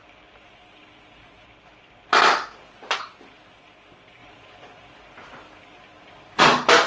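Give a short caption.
Paper hoop gliders landing close to the microphone with sharp papery taps.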